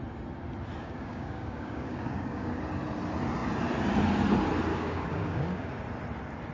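A car passing on the road, building to its loudest about four seconds in and then fading, over a steady low rumble of traffic.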